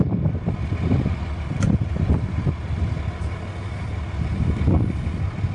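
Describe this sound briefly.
Flatbed truck engine running, with wind gusting on the microphone.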